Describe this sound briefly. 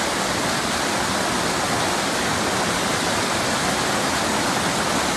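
Mountain stream rushing over boulders and gravel: a steady hiss of white water.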